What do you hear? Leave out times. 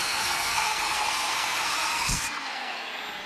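Corded Skilsaw circular saw cutting through a 4x4 in two passes.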